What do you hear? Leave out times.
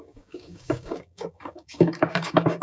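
Plastic air intake box of a Yamaha F225 outboard being pushed and worked onto the engine's throttle bodies and rubber boots.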